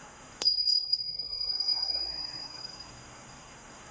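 Small gold-coloured metal hand bell struck three times in quick succession, starting about half a second in. It then rings on with a high, clear tone that fades away over about two seconds.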